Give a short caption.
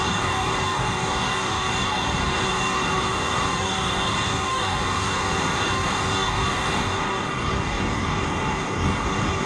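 Formula single-seater racing car's engine heard from the onboard camera, held at high revs at full throttle. The steady, high engine note drops in pitch at each upshift, several times.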